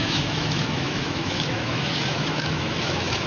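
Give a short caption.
Steady rush of water with a faint engine hum underneath: a vehicle moving through rainwater standing on a flooded street.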